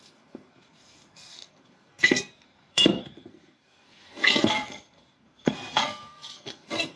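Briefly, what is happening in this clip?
Pieces of square steel tubing clanking and scraping as they are handled on a wooden bench.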